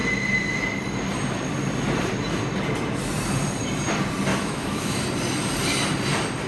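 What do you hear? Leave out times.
R142-family New York City subway train pulling into the station, its wheels squealing against the rails in long, steady high-pitched tones over the rumble of the cars.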